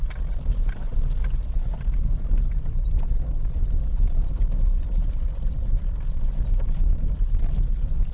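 Car cabin noise while driving on a wet cobblestone street: a loud, steady low rumble of engine and tyres, with a few faint scattered ticks.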